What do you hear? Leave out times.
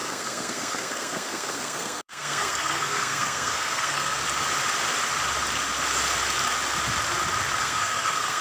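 Steady rain falling during a typhoon.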